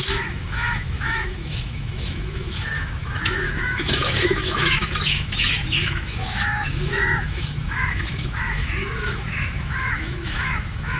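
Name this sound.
bird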